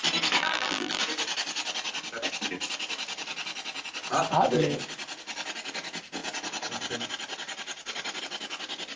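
Ghost box (spirit box) sweeping through radio stations: a steady hiss of static, chopped rapidly and evenly as it scans, with a brief voice-like radio fragment about halfway through. It cuts off abruptly at the end.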